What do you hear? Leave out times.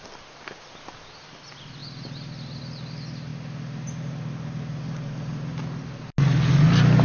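A vehicle engine running at low revs, its pitch rising and falling as it drives, with scattered light ticks and rattles.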